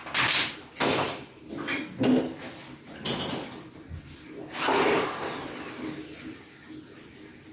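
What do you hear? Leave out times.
A string of separate knocks, scrapes and clatters, about nine in all with short gaps between, from a workman stepping off and back onto a metal chair and handling tools during the dismantling of an aluminium door frame.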